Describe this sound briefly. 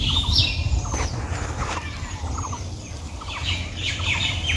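Small birds chirping: short falling chirps and quick trills.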